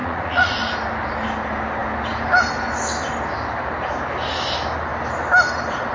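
Stream water rushing steadily, the creek running high after a couple of days of rain. Three short, high blips cut through it, two to three seconds apart.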